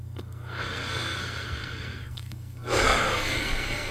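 A man drawing a slow breath in, then letting out a long heavy sigh starting about three seconds in, the sound of someone upset and grieving. A low steady hum runs underneath.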